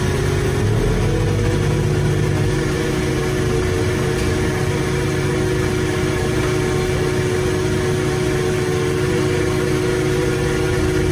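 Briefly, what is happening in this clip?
An engine running steadily.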